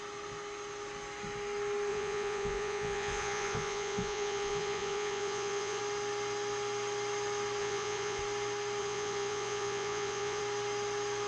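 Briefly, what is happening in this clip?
Seamer Down Now carpet-seam cooler blowing air onto a freshly ironed hot-melt seam, its motor running steadily with a whine and a rush of air.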